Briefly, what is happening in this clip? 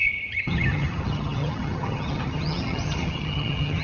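A squirrel in a tree chattering in alarm.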